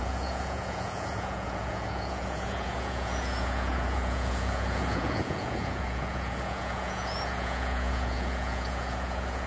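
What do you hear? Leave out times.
Heavy asphalt-paving machinery (a paver, the hopper machine feeding it, and a dump truck) with its diesel engines running steadily, a continuous low hum.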